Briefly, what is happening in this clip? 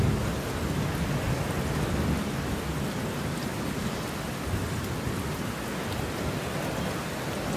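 Large tractor-trailer fire burning.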